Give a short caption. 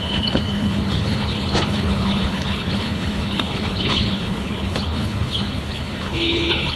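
A football kicked on an outdoor hard court: a few sharp thuds.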